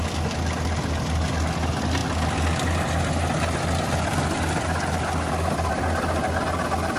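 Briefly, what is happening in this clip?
Rice combine harvester running steadily while cutting a paddy, its engine growing louder as the machine draws nearer.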